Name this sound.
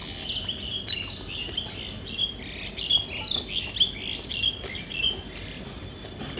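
bird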